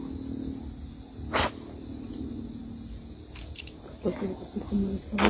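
Crickets trilling as a steady, faint high tone. There is a sharp click about one and a half seconds in, and a low voice is heard over the last second and a half.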